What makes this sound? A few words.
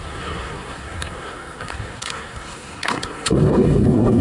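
wind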